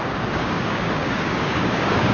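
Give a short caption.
Motorboat underway: a steady rushing of water along the hull and wind past the bow, swelling and easing a few times.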